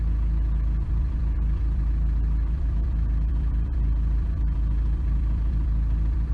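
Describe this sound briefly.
Citroën Evasion's 2.0 HDi four-cylinder turbodiesel idling steadily, heard from inside the cabin as a deep, even hum.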